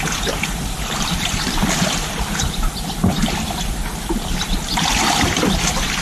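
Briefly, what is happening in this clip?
Small sea waves lapping and trickling against the shore, swelling now and then, with a low wind rumble on the microphone.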